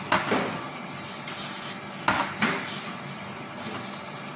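Gloved hands handling flatbread wraps on a plate: two pairs of short soft knocks and rustles, about half a second in and just after two seconds in, over a steady background hum.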